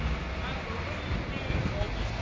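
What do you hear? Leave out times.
Street traffic noise.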